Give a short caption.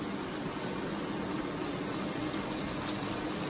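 Steady hissing rumble of electric locomotives and coaches standing at a station platform.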